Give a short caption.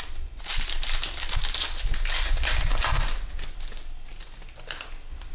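Foil trading-card pack wrappers crinkling and tearing open, with cards rustling in hand.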